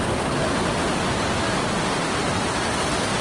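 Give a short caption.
Ocean surf breaking and washing up a sandy beach: a steady rush of water noise.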